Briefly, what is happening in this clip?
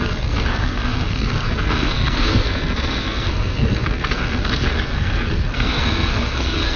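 Mountain bike riding down a rough dirt singletrack, heard from a handlebar-mounted action camera.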